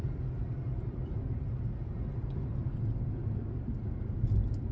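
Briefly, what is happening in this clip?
Steady low rumble of a moving car's road and engine noise heard from inside the cabin, cruising on a highway.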